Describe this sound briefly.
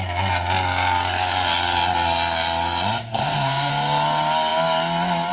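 Race car engine running hard at high revs, a buzzing tone.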